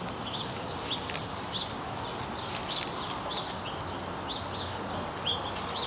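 Small birds chirping in many short, high notes over a steady low background rumble.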